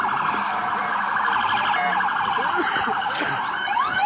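Police car siren on a fast yelp, warbling rapidly, changing near the end to short repeated rising sweeps.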